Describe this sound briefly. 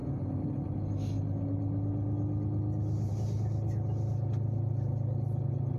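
Diesel express train's underfloor engines droning as the train pulls out of a station.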